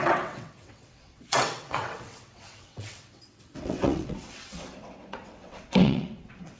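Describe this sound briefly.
Wooden cabinet panels being handled: half a dozen separate knocks, bumps and short scrapes.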